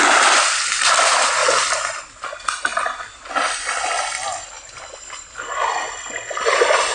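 Water splashing and dripping in irregular bursts as a fishing net is pulled up out of a river beside a wooden canoe, loudest near the start and again near the end.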